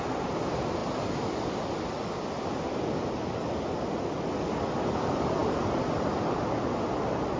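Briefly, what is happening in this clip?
Ocean surf breaking on a sandy beach: a steady wash of waves whose loudness swells and eases slowly.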